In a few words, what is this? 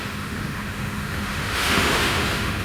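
waves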